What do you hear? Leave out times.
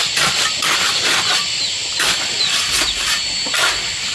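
Irregular sharp knocks, clicks and scrapes of hands-on outdoor work, over a steady high-pitched insect drone.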